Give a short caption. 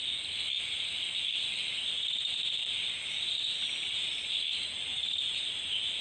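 Dense night chorus of crickets and other insects, with frogs among them: a high, unbroken trilling that pulses unevenly.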